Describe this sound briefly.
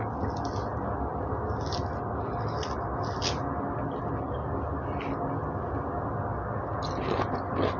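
A liuting orange being peeled by hand, the rind tearing with wet squishy clicks, mixed with mouth sounds of chewing the juicy segments, over a steady background hiss.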